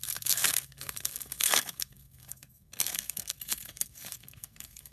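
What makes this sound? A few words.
card pack wrapper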